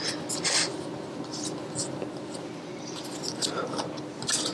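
Trading cards being handled and slid across a cloth playmat: a few brief, scattered swishes and light taps.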